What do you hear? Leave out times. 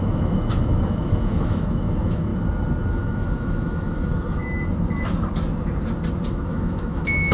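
CAF Urbos 100 tram running, heard from inside: a steady low rumble of traction motors and wheels on rail, with scattered clicks.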